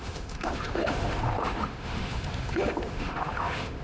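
Stand-up paddle dipping and pulling through calm water, two quiet strokes about two seconds apart, with small splashes and gurgles.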